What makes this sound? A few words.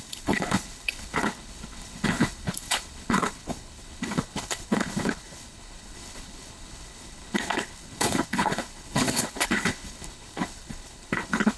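cordless drill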